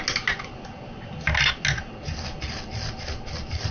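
Light clicks and rattles of hand soldering tools being handled on a bench. A quick cluster of clicks comes first, then a louder rattle about one and a half seconds in, then a run of faint, quick, typing-like clicks.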